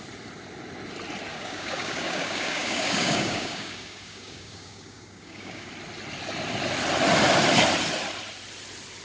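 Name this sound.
sea waves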